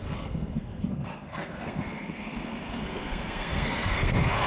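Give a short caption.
Arrma electric RC monster truck speeding across asphalt, its motor and drivetrain whining and rising in pitch as it accelerates.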